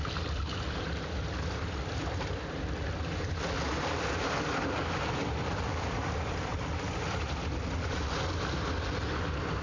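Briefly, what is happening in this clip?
A boat's engine running steadily under way, with a continuous low drone and wind rushing on the microphone.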